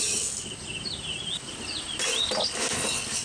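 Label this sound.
pouring water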